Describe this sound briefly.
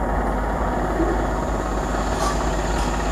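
Eastern Railway BEML electric multiple unit train approaching along the track, running with a steady rumble.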